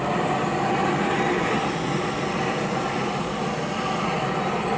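GrillGun propane torch firing a steady jet of flame into lump charcoal. It comes up sharply at the start, then holds at an even level.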